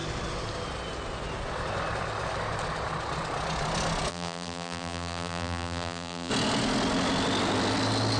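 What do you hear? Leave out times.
Scania R 500 truck's V8 diesel, with an open straight-pipe exhaust, idling steadily.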